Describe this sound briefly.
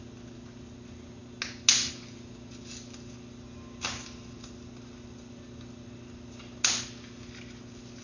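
Hand work on a bicycle during assembly: scattered clicks and knocks of tools and parts being handled.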